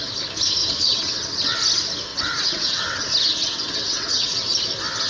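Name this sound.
birds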